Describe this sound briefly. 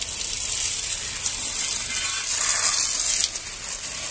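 Water jet from a handheld pressure spray gun hissing and spattering as it sprays a motorcycle's frame, exhaust, wheel and the wet ground.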